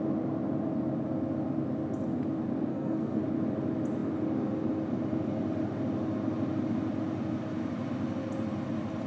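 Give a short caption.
Diesel locomotives of an approaching Union Pacific freight train, their engines giving a steady, droning hum that grows slightly louder as the train nears.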